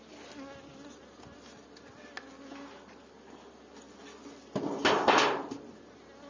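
Honeybees of the Strandzha (Istranca) strain buzzing, a steady hum whose pitch wavers slightly. About four and a half seconds in there is a louder clatter lasting about a second.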